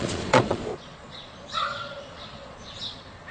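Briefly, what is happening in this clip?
Steady road noise inside a moving Jeep.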